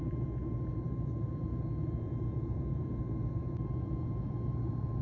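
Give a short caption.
Steady cabin noise of a passenger airliner in flight, heard from inside the cabin: a constant deep rumble of engines and rushing air with a thin steady whine above it.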